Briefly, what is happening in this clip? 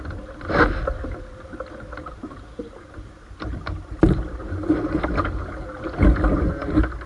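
Paddling a canoe: a wooden paddle splashing and dripping water alongside the hull, with scattered knocks and clicks.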